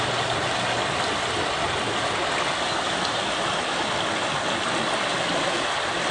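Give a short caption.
Shallow river water flowing steadily over a stony, weedy bed, an even rushing babble.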